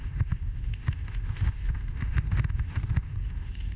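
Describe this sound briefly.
Riding a bicycle along a gravel trail: a steady low rumble of wind on the microphone, with an irregular crackle of tyres over loose gravel.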